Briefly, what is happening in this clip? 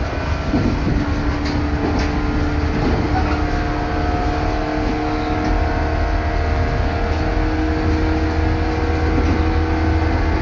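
Electric train running at speed, heard from inside the carriage: a steady rumble and wheel noise with a level multi-tone motor hum.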